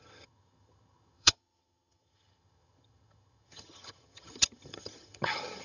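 A single sharp shot from a Daystate Red Wolf PCP air rifle firing a Howler slug, about one and a half seconds in, followed by a faint steady ring lasting about a second. Later come soft rustling and a click.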